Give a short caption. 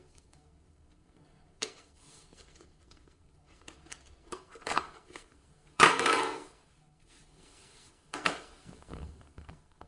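An SSD's retail packaging being opened and handled: a cardboard box and a clear plastic tray give scattered sharp clicks and rustles.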